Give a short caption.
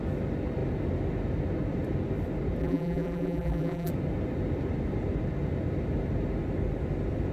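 Steady rumble of an airliner in flight heard from inside the cabin: engine and airflow noise, low and constant.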